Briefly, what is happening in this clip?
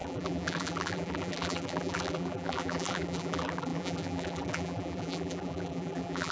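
Plastic resealable zipper bag crinkling and rustling as gloved hands slide a tissue-wrapped plate into it, with many irregular sharp crackles.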